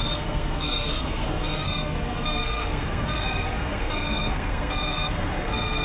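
Mercedes-Benz Travego coach's reversing alarm beeping eight times, about one short beep a second, over the low steady running of the coach as it pulls out of its platform bay.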